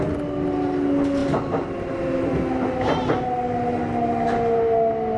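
Kintetsu 1249 series electric train's Hitachi GTO inverter whining as it runs, several tones drifting slowly lower in pitch as the train slows, with a few sharp clacks from the wheels over the rail joints.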